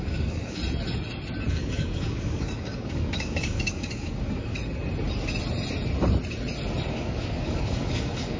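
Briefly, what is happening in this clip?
Freight train of autorack cars rolling past: a steady rumble of steel wheels on rail with high-pitched wheel squeal on the curve.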